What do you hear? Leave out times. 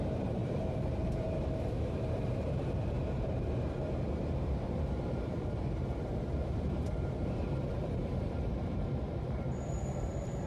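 Steady low rumble of engine and tyre noise inside a truck cab cruising at highway speed.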